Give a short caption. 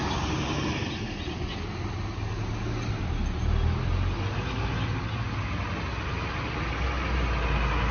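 Heavy diesel engines of a dump truck and bulldozer running, rising and falling in revs, with several short air-brake hisses.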